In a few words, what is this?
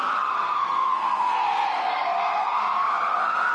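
siren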